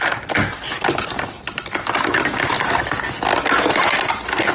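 A small cardboard toy box being opened by hand: irregular rustling, scraping and clicking of card as the end flap is pulled open and the contents are worked loose.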